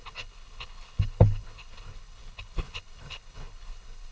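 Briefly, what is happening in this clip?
Hand work fitting a steering damper mounting bracket to a motorcycle's top triple clamp: irregular small clicks, knocks and scrapes of metal parts and fasteners.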